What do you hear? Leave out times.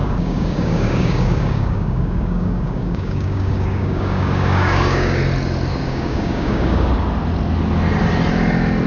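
Road traffic close by: car and truck engines running in a steady rumble, with several vehicles swelling past one after another.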